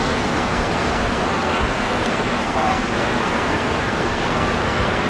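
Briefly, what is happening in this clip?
Wind buffeting the camera microphone, a steady rushing noise heaviest in the low end with irregular low thumps, over water sounds and a faint steady hum.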